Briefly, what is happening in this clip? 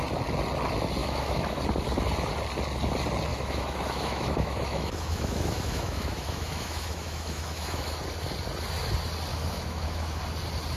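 Fishing boat's engine running steadily under way, a constant low hum, with wind buffeting the microphone and water rushing past the hull.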